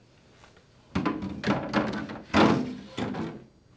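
Plastic freezer drawer and wire shelving of a Whirlpool side-by-side refrigerator being slid and set back into place: a run of knocks, clacks and scrapes starting about a second in.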